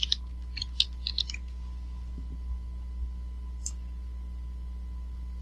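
Computer keyboard keys clicking: a quick run of about a dozen keystrokes in the first second and a half, then one more click about four seconds in.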